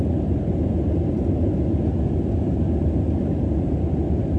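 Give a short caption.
Steady low rumble inside an airliner cabin as the jet taxis on the ground: engine noise and wheel rumble, even in level, with a faint constant hum.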